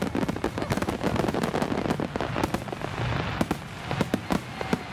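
Fireworks finale barrage: aerial shells bursting in rapid, overlapping bangs, several a second. In the second half the bangs thin out to fewer, separate reports over a hissing crackle.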